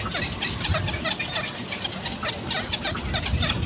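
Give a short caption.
A dense chorus of many short, rapid bird calls overlapping one another.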